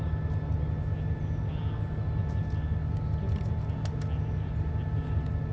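Diesel train engine idling: a steady low drone with faint constant whining tones above it and a few small clicks.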